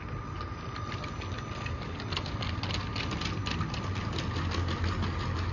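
Lego train's small electric motor running with a steady whine, its wheels clicking over the plastic track joints; the clicks come thickest in the middle as it passes close by.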